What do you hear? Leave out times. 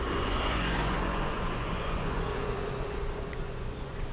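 City street traffic.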